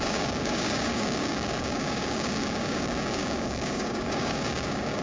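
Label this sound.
building demolition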